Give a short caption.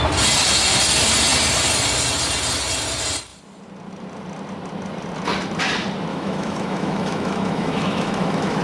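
Cabin noise inside a KiHa 185-series diesel railcar on the move.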